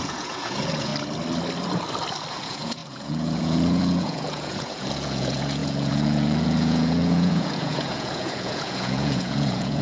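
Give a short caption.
Steady rush of rainwater flowing at a leaf-blocked roadside drain.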